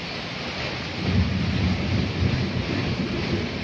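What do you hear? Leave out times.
Heavy rain falling steadily, with water pouring off a roof edge and splashing on a flooded road.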